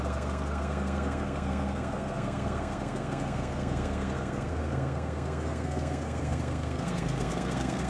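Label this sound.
bulldozer engine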